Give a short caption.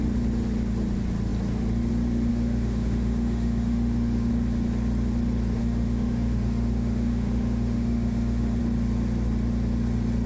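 Small outboard motor running steadily at low speed: an even, low engine hum with only slight shifts in pitch.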